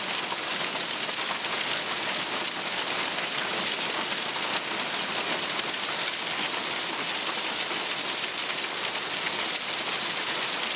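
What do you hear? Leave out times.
Hail mixed with heavy rain pelting wet pavement: a dense, steady patter of small stones striking the ground.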